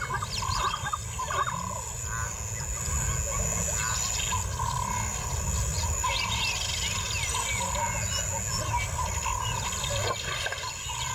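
Bush ambience of birds chirping and calling, many short calls scattered throughout, over a steady high-pitched tone and a low rumble.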